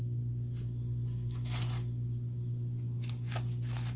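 Several short rustling scrapes of hand-handling noise, a few close together near the end, over a steady low hum.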